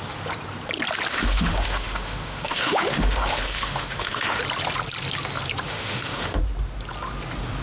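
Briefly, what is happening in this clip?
Water splashing around a kayak in about half a dozen separate bursts, from the paddle and hull moving in the river.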